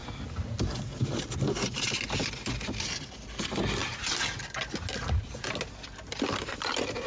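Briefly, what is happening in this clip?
Cloth rubbing and scraping over the car's plastic dashboard and center console, with irregular small clicks and knocks of handling.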